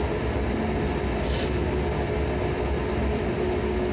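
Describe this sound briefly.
Steady running noise inside a ScotRail Class 334 Alstom Juniper electric multiple unit at speed: the rumble of wheels on the rails with a constant hum underneath.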